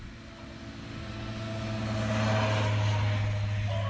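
A motor vehicle driving past, its low engine hum and road noise growing louder to a peak about two to three seconds in, then fading.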